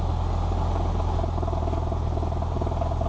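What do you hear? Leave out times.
Cessna 172S's four-cylinder Lycoming engine and propeller running steadily at low taxi power, heard inside the cockpit as a steady low drone.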